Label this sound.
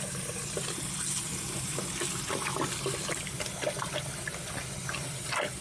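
sink water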